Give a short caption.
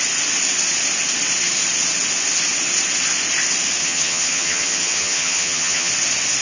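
A steady hiss of rushing water, even in level throughout.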